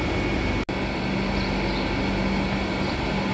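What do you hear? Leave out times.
Steady low rumble of outdoor street background, like traffic or running machinery.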